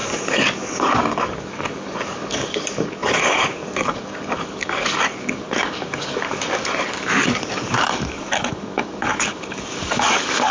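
Close-up eating sounds: biting and chewing food, with a plastic fork clicking and scraping against a styrofoam takeout box, in irregular bursts that grow busier in the second half.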